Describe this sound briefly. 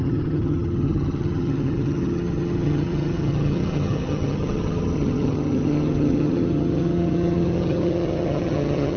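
2021 Aprilia Tuono V4 Factory's V4 engine pulling in gear.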